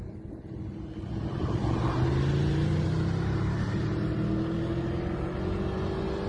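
Sport motorcycle engine accelerating away, its pitch climbing steadily, getting louder about one and a half seconds in and then holding.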